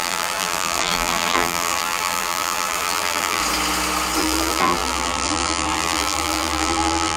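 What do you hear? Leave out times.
Radio-controlled model construction machines, a metal excavator and a model articulated dump truck, running with a steady engine-like hum.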